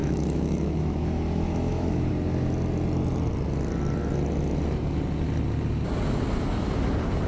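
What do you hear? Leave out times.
KTM Super Duke GT's V-twin engine pulling under acceleration, its note rising steadily in pitch, with wind rushing over the microphone.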